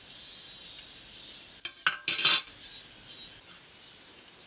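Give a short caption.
Metal ladle clinking and scraping against a stainless steel pot while stirring a simmering liquid, over a faint steady simmering hiss.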